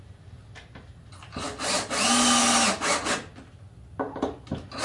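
Cordless drill driving screws into a wooden plaque backboard: a steady motor whine for about a second, starting about two seconds in, a brief blip, then another run starting near the end. Small clicks and knocks of handling the wood come between the runs.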